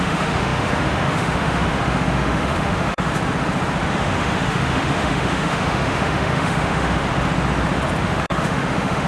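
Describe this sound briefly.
Steady outdoor ambient noise.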